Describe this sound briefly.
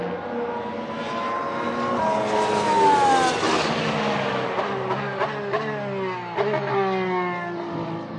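McLaren MCL34 Formula 1 car's Renault E-Tech 19 turbocharged V6 hybrid power unit at speed. The car passes several times, its pitch rising through quick upshifts under acceleration and falling on downshifts, in three loud surges with the last the loudest.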